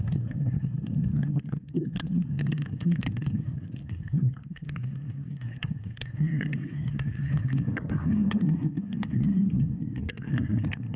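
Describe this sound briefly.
Muffled underwater sound from a camera held under the sea: water rumbling and gurgling around it, with scattered clicks.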